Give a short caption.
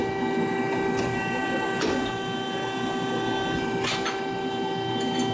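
Old upright drill press running with a steady electric hum.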